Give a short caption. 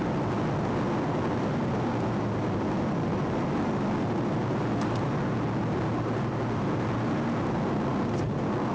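Steady engine and tyre noise heard from inside a vehicle cruising at motorway speed: an even low hum that does not change.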